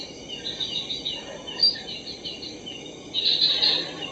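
Night-time forest insects chirping: rows of quick high chirps over a steady high-pitched trill, swelling louder about three and a half seconds in.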